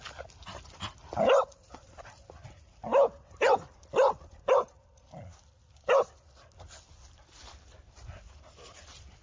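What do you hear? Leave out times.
A dog barking: one bark.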